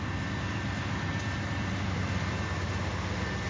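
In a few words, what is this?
freight train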